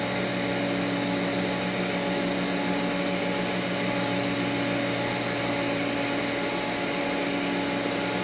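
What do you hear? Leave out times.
Steady machine hum with several fixed pitched tones from TIG welding stainless steel tubing at about 55 amps while a pipe positioner turns the tube under the torch.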